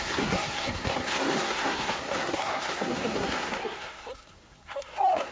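Legs splashing and churning through shallow marsh water as a person runs and wades, dying down about four seconds in. A short pitched call sounds about five seconds in.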